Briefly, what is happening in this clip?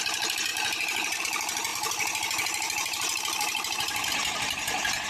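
Fishing boat's engine running steadily with a rapid clatter while the boat is under way.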